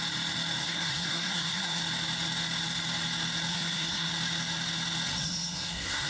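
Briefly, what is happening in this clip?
Ford Super Duty pickup's diesel engine idling just after startup, heard through an axle-dump exhaust with no tip fitted.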